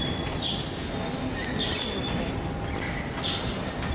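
Small birds chirping, short calls about once a second, over a steady low outdoor background rumble.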